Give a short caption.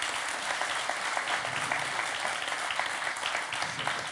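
An audience applauding.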